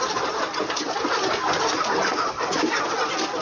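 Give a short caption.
A large flock of chickens calling all at once, a dense, steady chatter of many overlapping calls.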